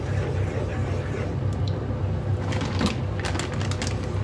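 Wooden spatula stirring a thick white sauce in a pan, with soft scraping, then a run of sharp clicks in the second half, over a steady low hum.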